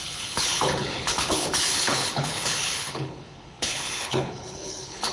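Paper cake-box forming machine running, with repeated sharp clacks from its moving parts and hissing bursts of air.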